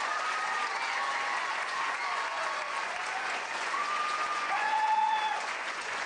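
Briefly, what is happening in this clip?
Theatre audience applauding.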